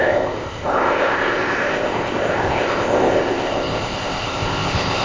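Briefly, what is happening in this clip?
Amtrak passenger train's GE P42 diesel locomotive sounding its multi-note horn in a series of long blasts, with short gaps between them, to warn a grade crossing as it passes at track speed. The horn chord drops in pitch as the locomotive goes by. After the horn stops, a steady rumble and clatter of the passenger cars' wheels on the rails takes over.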